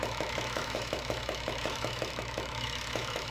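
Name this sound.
container tapping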